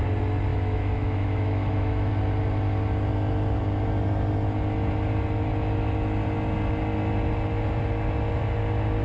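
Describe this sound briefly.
Honda Monkey's single-cylinder four-stroke engine running steadily under way, heard from the rider's seat.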